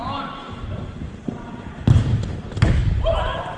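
Two loud thuds of an indoor soccer ball being struck, about three-quarters of a second apart, each leaving a short low rumble in the hall, with players shouting around them.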